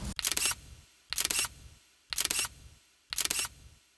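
Camera shutter clicks repeated at a steady pace, about one a second, five in a row.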